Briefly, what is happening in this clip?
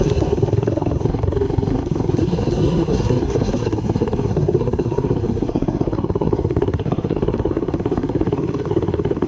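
Minibike's small engine running loud and close as the bike is ridden, its speed holding fairly steady with small rises and dips.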